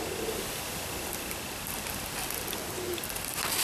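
Newsprint page of a 1983 comic book being handled and turned: soft paper rustling and crackling that starts faint about three seconds in and grows louder near the end.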